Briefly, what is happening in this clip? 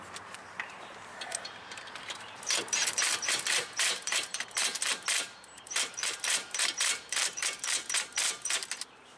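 Hand-tool work on a car's rear brake assembly.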